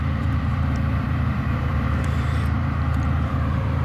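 Claas Jaguar forage harvester at work picking up and chopping a swath, with a tractor and trailer running alongside it: a steady, low engine drone.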